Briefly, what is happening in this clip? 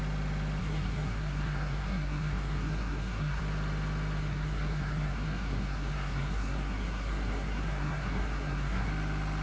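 Compact tractor engine running at a steady, unchanging speed while its front loader works.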